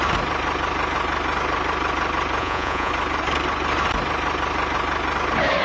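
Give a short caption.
Tractor engine running steadily.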